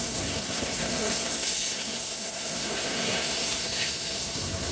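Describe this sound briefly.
Loaded freight flatcars rolling past close by: a steady loud noise of steel wheels on rail, with thin high-pitched wheel squeals coming and going.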